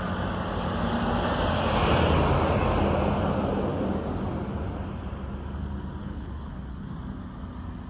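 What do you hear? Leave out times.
Detroit Diesel 8V92 two-stroke V8 in a cab-over Kenworth truck driving past.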